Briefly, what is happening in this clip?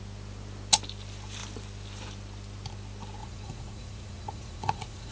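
Small parts and tools clicking as a lens shutter assembly is handled.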